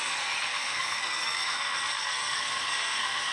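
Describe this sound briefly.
HO-scale model of a Plasser & Theurer track tamping machine (Viessmann) running along the track, its small electric motor and gears whirring steadily.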